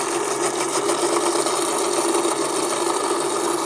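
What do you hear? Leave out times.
Electric blender running steadily, whipping raw eggs.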